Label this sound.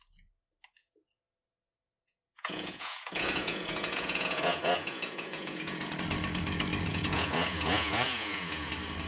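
chainsaw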